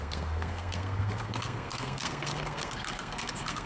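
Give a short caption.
Hoofbeats of ridden gaited walking horses moving at a fast gait over grass and dirt.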